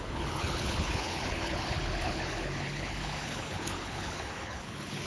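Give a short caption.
Street traffic.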